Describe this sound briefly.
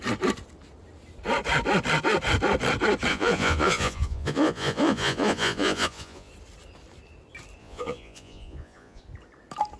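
A small hand saw cutting through a dry pine log in two bouts of back-and-forth strokes.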